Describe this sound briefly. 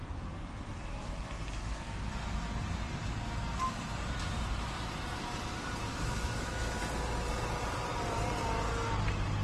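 Kobe Electric Railway train running on the track.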